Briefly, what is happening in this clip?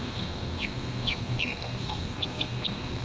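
Mallard ducklings peeping in the nest: many short, high peeps in clusters throughout, over a steady hiss.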